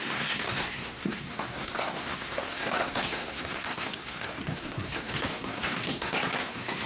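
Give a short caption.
Puppies scuffling and playing with toys on a hard floor: a busy, irregular patter of claws, paws and tugged toys, with a few brief yips.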